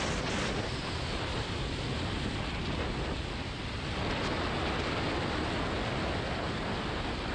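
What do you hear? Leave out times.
Steady, loud wind rush buffeting the microphone of a motorcycle on the move, with the bike's running noise underneath.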